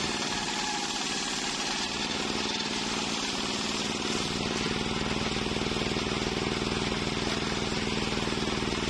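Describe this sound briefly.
Large table-mounted circular saw (serkel) running steadily and ripping planks of waru (sea hibiscus) timber, a continuous hum from the saw's drive under the hiss of the blade cutting wood.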